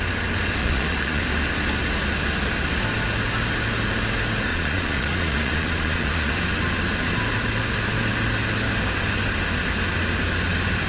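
Tiger Moth biplane's engine and propeller running steadily in level flight, heard from a camera out on the wing, with the rush of the slipstream over the microphone.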